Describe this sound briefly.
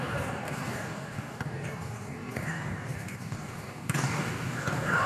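Volleyball being struck during a rally in a large sports hall.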